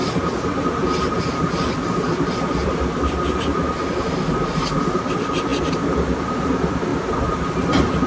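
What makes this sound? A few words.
pencil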